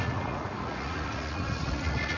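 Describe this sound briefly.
Riding noise from an e-bike on the road: a steady low rumble of wind and road noise on the front-mounted camera's microphone.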